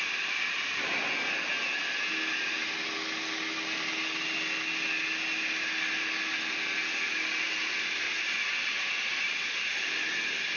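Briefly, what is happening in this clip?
CNC oxy-fuel cutting torch hissing steadily as its oxygen jet burns a circle through steel plate. Under the hiss runs a low hum that stops and restarts several times.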